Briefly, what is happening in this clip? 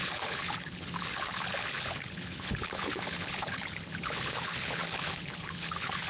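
A crumbly block of packed sand broken apart by hand into a tub of water, loose grit trickling and splashing into the water in long runs with short breaks.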